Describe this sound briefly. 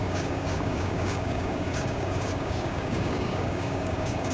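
Pencil sketching on paper: short, light scratchy strokes in irregular runs, over a faint steady hum.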